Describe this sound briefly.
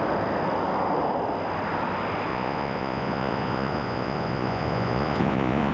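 Steady rushing noise.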